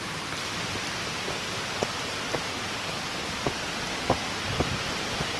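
Steady rush of a flowing stream, with a few faint clicks midway.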